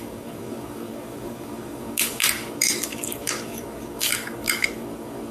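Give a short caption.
Metal spoon tapping and cracking the hard caramelized sugar crust of a crème brûlée.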